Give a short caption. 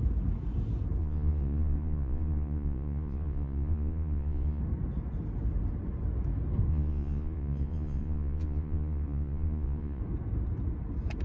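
Steady low rumble of a car driving along a street, heard from inside the cabin: road and engine noise, with a few faint ticks.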